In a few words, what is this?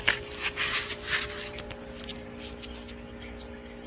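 plastic container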